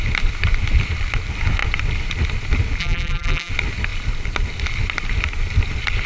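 A mountain bike riding fast down a wet, rough forest trail, heard from a bike- or helmet-mounted camera: a steady low rumble of wind and trail vibration, with irregular sharp clicks and ticks throughout.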